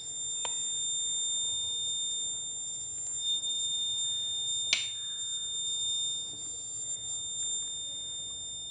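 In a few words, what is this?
buzzer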